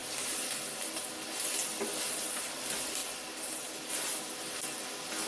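Pork belly pieces sizzling in a pot as a wooden spoon stirs and scrapes through them with small clicks, and a sharper knock near the end.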